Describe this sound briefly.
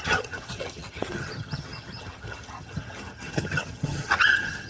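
Puppies and an adult dog playing together, scuffling on the grass.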